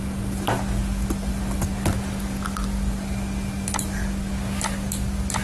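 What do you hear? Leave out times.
Computer keyboard and mouse clicking in scattered single clicks while code is edited and run, over a steady low hum.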